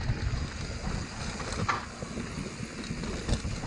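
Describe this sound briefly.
Wind buffeting the microphone of a camera on a mountain bike riding a dirt trail, over the rumble of the tyres on the ground and scattered knocks and rattles as the bike goes over bumps.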